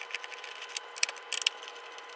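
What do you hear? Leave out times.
Irregular light metallic clicks and taps of a T-handle Torx driver working T27 bolts out of a motorcycle's plastic fairing.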